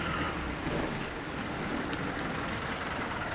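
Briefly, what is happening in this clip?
Bus engine idling: a steady low hum.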